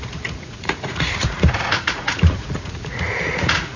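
Stylus tapping and scratching on a tablet's glass screen while handwriting: a string of faint, irregular clicks.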